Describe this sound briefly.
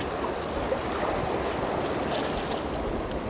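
Sea waves washing against the shore, a steady rushing noise, with wind rumbling on the microphone.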